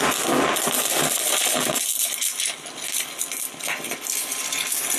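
Stick-welding arc of an Eagle 414 aluminum electrode crackling and popping on aluminum, dense and loud for about the first two seconds, then thinner, sparser crackles.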